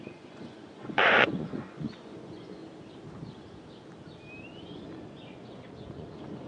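A short, loud burst of rushing noise about a second in, then faint bird chirps over a low, steady engine hum from the approaching vehicle that grows toward the end.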